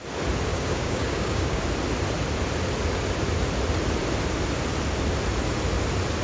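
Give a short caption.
Torrent of muddy floodwater released by a water burst at a hydroelectric project, rushing down a hillside in a steady, unbroken rush of noise.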